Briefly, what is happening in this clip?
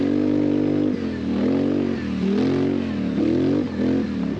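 ATV engine revving up and down over and over under hard riding.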